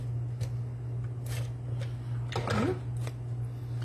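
Cardstock being handled: paper rustling and a few light taps as a card layer is pressed down and the card is picked up, over a steady low hum. A brief wordless vocal sound comes about two and a half seconds in.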